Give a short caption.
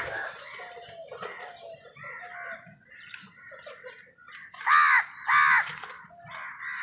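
House crows cawing repeatedly, with harsh calls coming singly and in quick runs of several.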